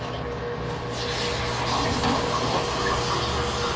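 Light clatter of a cooking pot being handled on a small table, a couple of knocks about two seconds in and a louder clatter near the end, over a steady background hiss and faint hum.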